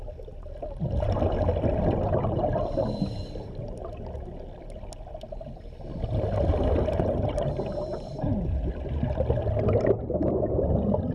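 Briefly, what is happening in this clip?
Scuba diver breathing through a regulator underwater: a hiss of inhaling.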